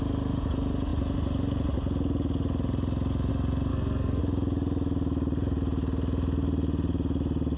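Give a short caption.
Yamaha Raptor 700R quad's single-cylinder four-stroke engine, breathing through a full CT Racing aftermarket exhaust and FCI intake, running under way as the quad is ridden.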